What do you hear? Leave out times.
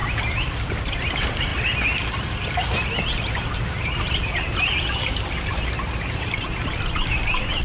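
Countryside ambience: scattered small bird chirps over a steady low rumble.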